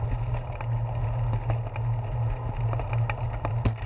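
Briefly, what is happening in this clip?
Steady wind rumble and rolling noise picked up by a handlebar-mounted GoPro on a moving bicycle, with frequent small clicks and rattles as it rides over the pavement.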